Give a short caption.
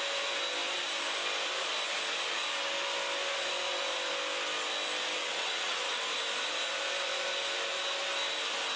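Bissell Crosswave Advanced wet-dry floor cleaner running, its suction motor and brush roll making a steady whine as it is pushed over a hard floor.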